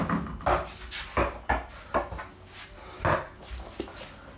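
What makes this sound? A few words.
knocks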